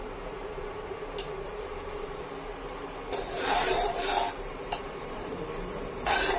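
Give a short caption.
Steel spoon scraping and rubbing across the bottom of a metal kadhai as it spreads oil, in two spells of quick back-and-forth strokes.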